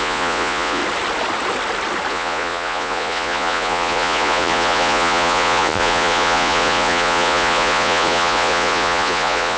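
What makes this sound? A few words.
waterfall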